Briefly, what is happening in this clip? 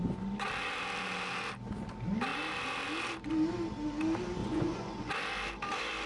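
Brother 1034D four-thread overlocker stitching and trimming along a cotton fabric edge.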